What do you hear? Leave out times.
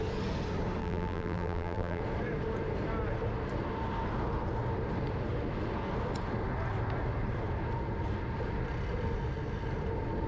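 Wind rushing over an action camera's microphone on a moving bicycle, a steady roar with a constant hum underneath. A few brief chirps come through now and then.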